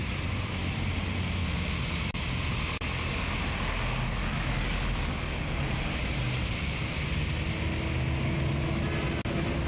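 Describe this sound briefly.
Traffic driving through a flooded street: a steady hiss and swish of tyres through standing water over low engine rumble.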